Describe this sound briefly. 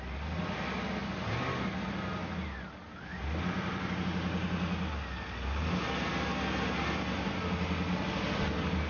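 GMC box truck's engine pulling the truck slowly up a rough dirt trail, the revs rising and easing as the driver works the throttle over the bumps.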